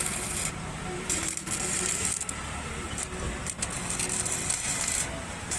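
Electric arc welder crackling and sizzling as a bead is run on the motorcycle's broken steel side-stand mount, fixing small steel support plates in place. The crackle comes in stretches with a few short breaks in the arc.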